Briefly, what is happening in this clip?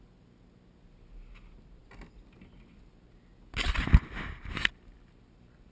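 A hand gripping and handling a GoPro camera.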